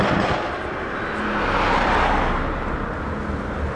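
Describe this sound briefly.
BMW M car accelerating hard.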